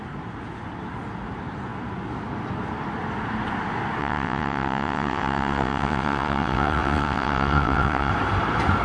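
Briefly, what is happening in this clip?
B2-class articulated tram running on street track as it approaches and passes.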